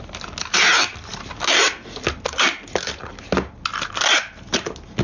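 Clear packing tape pulled off the roll of a handheld tape dispenser across a cardboard box, in several short, loud noisy pulls about a second apart, with small knocks of the dispenser and hands on the cardboard between them.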